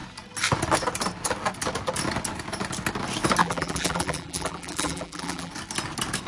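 Metal Beyblade spinning tops whirring and clashing in a plastic stadium, with a fast, irregular run of sharp clicks and scrapes as they grind against each other and the walls.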